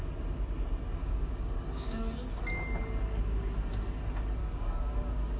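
Steady low engine and road rumble heard from inside the cabin of a moving older Mazda, with a short high beep about two and a half seconds in.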